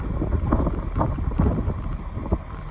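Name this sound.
wheel loader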